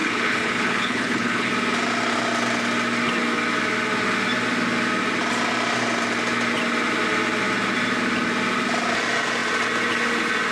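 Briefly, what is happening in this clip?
Automatic fish cake forming and frying machinery running: a steady mechanical hum with several held whining tones.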